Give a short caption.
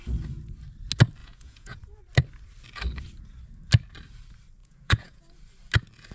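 A short-handled pick strikes into stony soil while a hole is dug.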